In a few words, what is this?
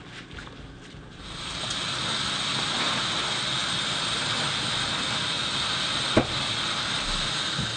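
kitchen tap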